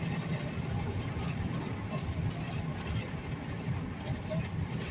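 Road noise of a car cruising at highway speed, heard inside the cabin: a steady low rumble of tyres and engine.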